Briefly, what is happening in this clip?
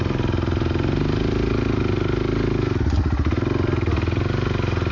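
Dirt bike engine running at low, fairly even revs while the bike is ridden slowly over a rough trail.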